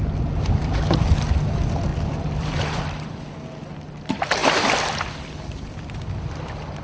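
River water lapping and washing on a shingle shore, with wind on the microphone and a steady low hum underneath; a wave washes in about two and a half seconds in and a louder one about four and a half seconds in.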